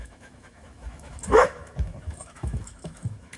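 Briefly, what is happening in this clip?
Dogs barking.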